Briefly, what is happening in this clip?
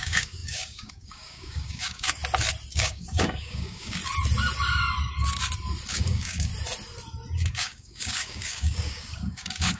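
Kitchen knife repeatedly cutting and scraping kernels off a cooked corn cob into a plastic bowl, in short crisp strokes.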